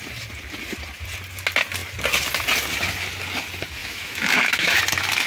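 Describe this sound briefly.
Corn stalks being worked by hand as ears of corn are snapped off: dry leaves and husks rustling, with sharp cracks as the ears break free.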